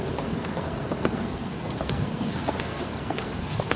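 Audience applauding: an even patter of clapping with scattered sharper individual claps.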